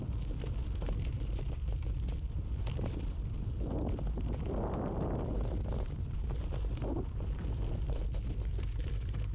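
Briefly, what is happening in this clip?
Mountain bike descending a rough trail: wind noise on the camera microphone with a constant deep rumble, surging in gusts, and quick rattling clicks of the bike jolting over the ground.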